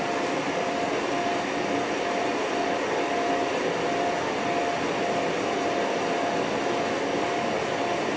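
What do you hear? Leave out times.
Gas burners of a commercial Chinese wok range burning at full flame: a loud, steady rushing noise with a steady hum over it.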